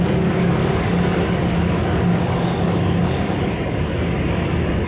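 Handmade RC model trucks' motors and gearboxes running, a steady low hum over a rough noisy whir that weakens about halfway through.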